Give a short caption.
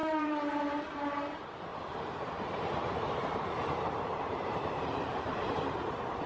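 Electric locomotive's horn sounding as an express train approaches at speed.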